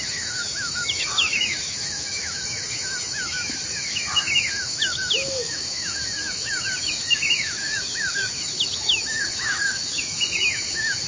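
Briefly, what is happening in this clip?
A steady high-pitched chorus of insects, with many short bird chirps and whistles over it.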